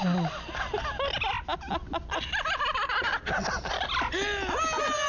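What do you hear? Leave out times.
Yellow-naped Amazon parrot imitating human laughter: a long run of loud cackling calls, most falling in pitch, broken by short gaps.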